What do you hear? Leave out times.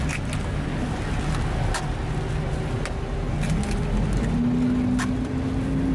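Street traffic noise: motor vehicles running past with a low rumble.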